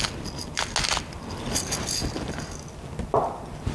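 Hand pepper mill grinding pepper into a steel bowl: faint crackling grinds and scattered sharp clicks, the loudest about a second in, with light clinks.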